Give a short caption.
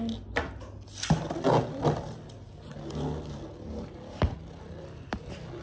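A Beyblade Burst top spinning in a plastic stadium, with a steady whir and scattered sharp clicks and knocks.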